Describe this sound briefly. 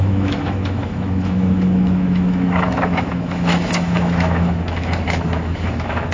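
Low, steady hum of a vehicle engine running, its pitch shifting slightly.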